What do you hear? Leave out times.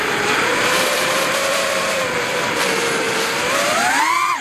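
Brushless motors and propellers of a Realacc XS220 FPV racing quadcopter, recorded from its onboard camera: a whine that keeps rising and falling in pitch with the throttle.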